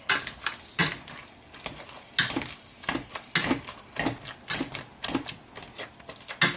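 Wire potato masher pushed down through boiled potatoes, knocking against the bottom of the pot in an irregular run of sharp clicks and knocks, about two a second.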